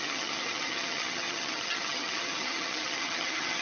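Steady rushing noise with a faint hum, from air being blown into a homemade wheel-rim forge's burning wood and charcoal fire.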